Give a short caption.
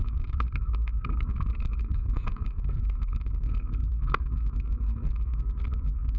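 Mountain bike ridden along a dirt forest singletrack and heard from an action camera worn by the rider: a steady heavy low rumble from wind and trail vibration, with frequent rattles and clicks from the bike over the rough ground.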